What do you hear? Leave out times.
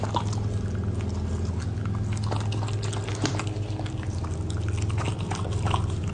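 A dog eating scrambled egg off a wooden board.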